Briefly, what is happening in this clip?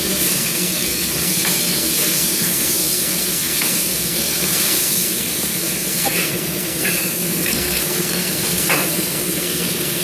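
Prawns frying in oil in a wok: a steady sizzle, with a metal spatula scraping and tapping against the wok every so often.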